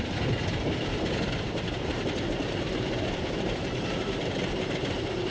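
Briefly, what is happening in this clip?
Wooden roller coaster train climbing its chain lift hill: a steady mechanical clatter of the lift chain and anti-rollback on the wooden track.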